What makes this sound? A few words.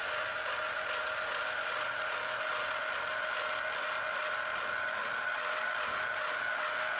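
pipe beveling machine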